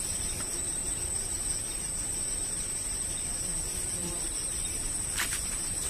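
An insect calling with one steady, high-pitched buzz that does not break, and a single sharp click about five and a half seconds in.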